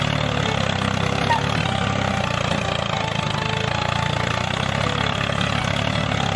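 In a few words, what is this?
rooster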